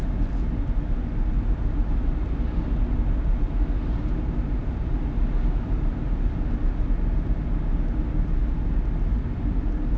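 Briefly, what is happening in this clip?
Inside the cabin of a 2010 Chevrolet Captiva 2.0 VCDi turbodiesel on the move: a steady low engine drone mixed with tyre and road rumble.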